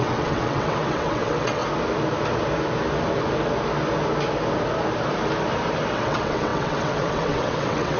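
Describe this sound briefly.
Chicken pieces deep-frying in hot oil in an iron kadai, a steady, even sizzle.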